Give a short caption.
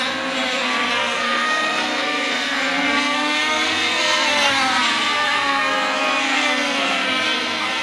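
Engines of several radio-controlled WWII-style combat model airplanes running at once, each one's pitch rising and falling as the planes climb, dive and pass by.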